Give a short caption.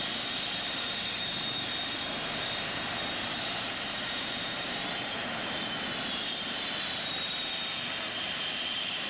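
Eurocopter EC135 helicopter running on the ground: a steady turbine whine over even rotor and engine noise.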